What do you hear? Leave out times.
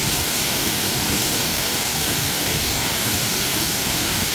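Hongryong Falls, a 20 m waterfall swollen by recent monsoon rains, crashing into its plunge pool: a loud, steady rushing roar, heaviest in the low end.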